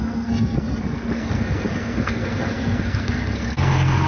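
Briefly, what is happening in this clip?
Motorboat engine running steadily with wind and water rushing past.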